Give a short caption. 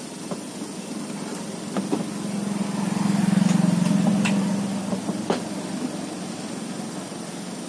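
Scattered clicks and knocks of hands and tools handling a TV's plastic back panel and circuit boards, over a steady hiss.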